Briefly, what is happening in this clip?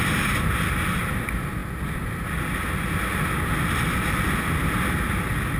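Steady wind rushing over a GoPro's microphone during a paraglider flight, with a low rumble that swells and eases slightly.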